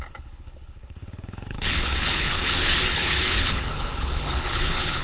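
Sinnis Apache 125cc motorcycle engine running with an even pulsing beat, then, about two seconds in, engine and rushing noise get much louder as the bike gets moving, and stay loud.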